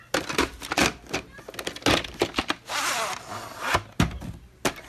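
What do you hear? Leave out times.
A VHS tape being handled: a run of sharp clicks and knocks from the plastic cassette and its cardboard sleeve.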